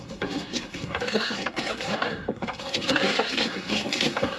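Blood orange halves pressed and twisted on a plastic hand citrus reamer over a glass jar: a continuous scratchy, wet squeezing and scraping of pulp and rind against the plastic, with many small crackles.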